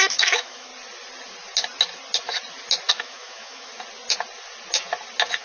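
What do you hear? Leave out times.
Kitchen knife cutting firm tofu on a wooden cutting board: irregular light taps and clicks of the blade meeting the board.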